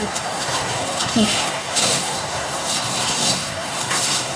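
Hands rubbing and tossing oil-coated dry vermicelli (seffa) in a glazed ceramic bowl, working the oil through so the strands stay separate when steamed. The strands rustle in soft swishes, roughly one a second.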